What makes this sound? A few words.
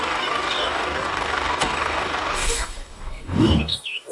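engine, birds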